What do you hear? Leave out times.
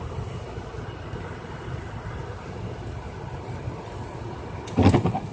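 Steady low drone of a car's engine and tyres on snow, heard from inside the cabin as the car creeps along a snowy road.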